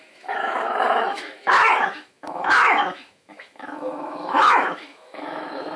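Small dog barking sharply three times, with long growls between the barks: an excited, worked-up dog.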